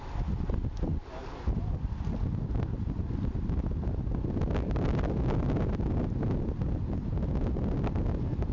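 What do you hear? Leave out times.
Loud, steady wind buffeting the microphone of a road bike moving at speed in a pack of riders, a deep rumble with brief gusts.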